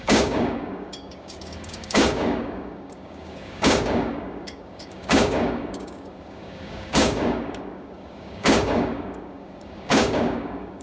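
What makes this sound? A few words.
rifle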